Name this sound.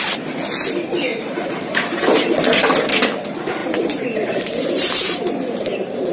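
broom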